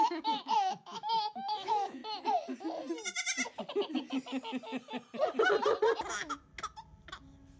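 Toddler laughing hard in quick repeated bursts, loudest through the first six seconds, then dropping away.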